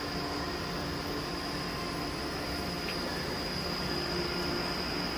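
Steady low rumble and hum of an enclosed railway station platform, with a faint high whine held throughout.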